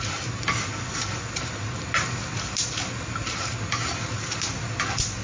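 A spatula stirring and scraping melon seeds (char magaz) being dry-roasted on a flat non-stick tawa: scattered light clicks and scrapes a few times a second, over a steady low hum.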